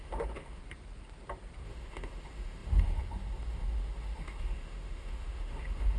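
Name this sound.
sailboat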